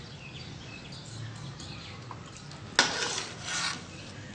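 Steel ladle stirring milk and rice in a stainless steel pot, scraping along the pot twice near the end, the first scrape sharper.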